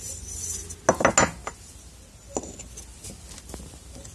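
Halves of a plaster casting mold for lead fishing jigs clacking together as they are closed by hand. There is a quick cluster of hard clicks about a second in, then a couple of faint taps.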